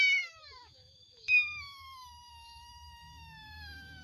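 Angora kitten meowing while held in a hand: a short call at the start, then about a second and a half in a sharp, long cry that slides steadily down in pitch, the kitten struggling against the grip.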